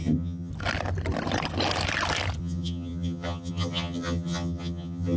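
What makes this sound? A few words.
scallop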